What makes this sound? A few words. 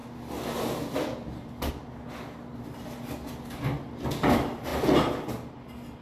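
trowel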